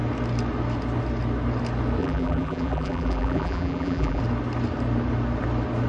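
Steady low hum with faint scrapes and a few light clicks as a gloved hand works a small battery back into its mount.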